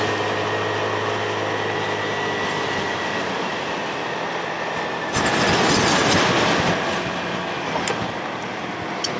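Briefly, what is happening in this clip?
Motorcycle riding noise picked up by a helmet-mounted mic: steady road and wind rush.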